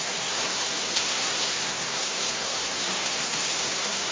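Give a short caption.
Steady rain-like hiss that stays even throughout.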